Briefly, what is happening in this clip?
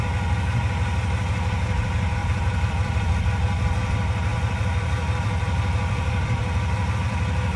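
A pickup truck's engine idling steadily, the running truck in a jump-start hookup with jumper cables.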